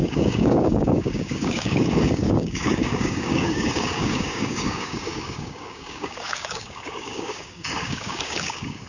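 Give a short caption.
Shallow water sloshing and splashing as people wade through a flooded field and push bamboo polo fish traps down into the water, coming and going unevenly, with wind rumbling on the microphone.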